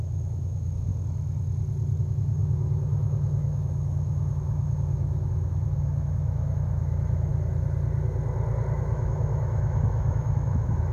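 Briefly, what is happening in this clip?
Passenger train passing: a steady low rumble.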